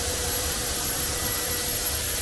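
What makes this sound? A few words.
lift bed motor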